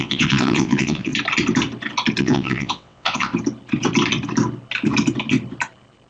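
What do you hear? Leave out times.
Rapid typing on a computer keyboard, a quick run of key clicks.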